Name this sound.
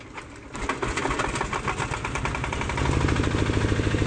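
generator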